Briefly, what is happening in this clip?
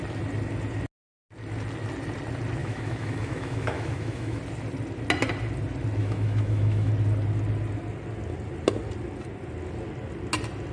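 Pot of milkfish sinigang simmering on a gas stove, a steady low sound, with scattered clinks and knocks of a metal pot and utensils.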